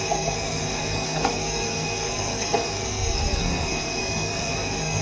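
CNC milling machine's spindle running with a small cutter in a metal clutch cover under flood coolant spray: a steady high whine with a few faint ticks.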